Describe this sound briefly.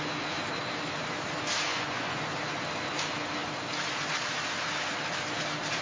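Water gushing and splashing into a stainless steel wash tank as a steady, loud rush that starts suddenly, with a low steady machine hum underneath.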